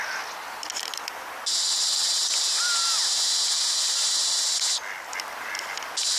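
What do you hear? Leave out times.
A few short squeaky calls from waterfowl on the pond, with scattered clicks.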